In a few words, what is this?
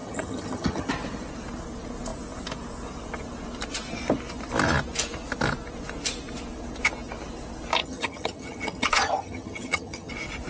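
plastic trim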